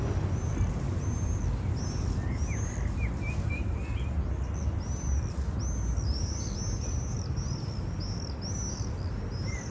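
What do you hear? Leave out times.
Small birds chirping.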